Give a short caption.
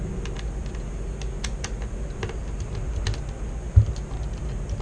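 Light, scattered clicks and taps of a precision screwdriver working the small screws that hold the VRM heatsink to a graphics card's circuit board.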